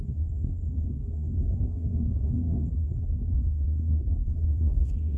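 Steady low rumble of a car's engine and tyres heard from inside the cabin while driving slowly.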